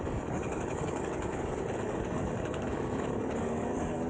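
Several two-stroke 125cc dirt bikes running together, their engines revving up and down.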